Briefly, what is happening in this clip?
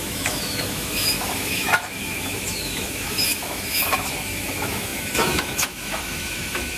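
Automatic optimizing cross-cut saw for timber running: a steady machine drone with a high whine, broken by irregular sharp clacks and short hisses from its pneumatic clamps and saw as boards are cut.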